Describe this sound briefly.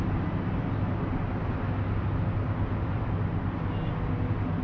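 Steady low hum and rumble heard inside a moving cable car gondola.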